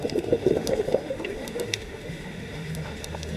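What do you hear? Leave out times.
Scuba regulator breathing underwater.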